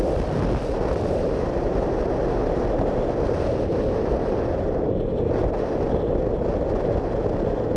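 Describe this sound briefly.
Wind buffeting the microphone over the steady drone of a Kawasaki Vulcan 900 cruiser's V-twin engine at road speed.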